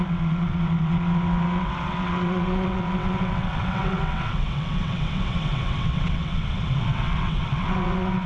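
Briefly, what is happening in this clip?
Subaru WRX's turbocharged flat-four engine accelerating hard, its pitch climbing through each gear and dropping sharply at each of several upshifts. A steady hiss of tyres running on a gravel road sits underneath.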